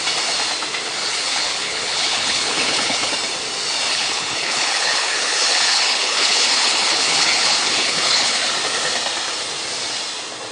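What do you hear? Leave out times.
Freight train of container wagons passing at speed, its wheels clattering over the rail joints in a steady rhythm.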